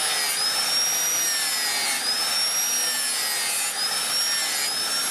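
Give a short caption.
Angle grinder with an abrasive disc grinding a steel sword blade, its high whine rising and falling over and over as the disc bites and eases off.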